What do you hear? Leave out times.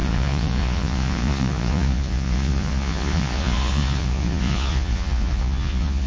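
Sportfishing boat's engines running steadily, mixed with wind buffeting the microphone and water rushing and splashing at the stern.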